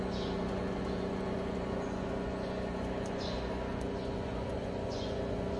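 Commercial rice-cracker frying machine running with a steady motor hum, with a few brief high chirps over it about a half, three and a half and five and a half seconds in.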